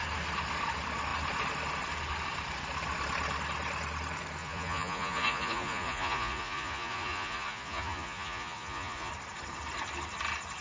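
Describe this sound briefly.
Piper Super Cub's engine and propeller running steadily in flight, mixed with wind rushing past the outside-mounted camera.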